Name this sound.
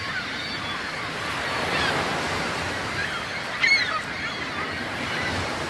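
ambient noise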